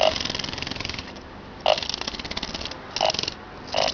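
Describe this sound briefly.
Emperor cicada (Pomponia imperatoria) calling.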